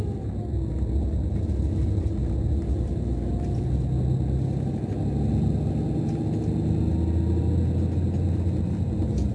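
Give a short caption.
Scania K410 coach's rear-mounted Scania DC13 inline-six diesel running steadily at cruise, heard from inside the lower deck: a low drone with a faint steady whine above it.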